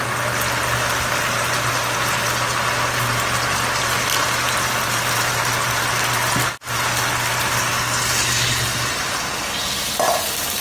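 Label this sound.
frying pan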